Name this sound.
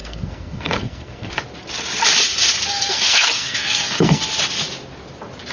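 aluminium foil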